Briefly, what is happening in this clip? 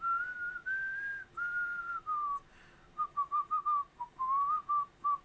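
A man whistling a tune.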